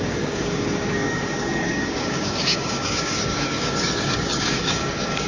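A steady low rumble of background noise, with the faint rubbing and scraping of a long knife slicing through a block of raw tuna belly (otoro) on a cutting board.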